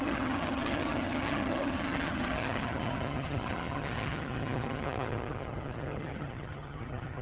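Airbus A350-1000's twin Rolls-Royce Trent XWB turbofans at takeoff power as the jet rolls down the runway and lifts off: a loud, steady rush of jet noise over a deep rumble, its higher part thinning out from about halfway through as the aircraft climbs away.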